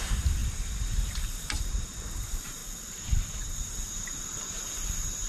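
A steady high-pitched insect drone over low rumbling noise, with a sharp click just under one and a half seconds in.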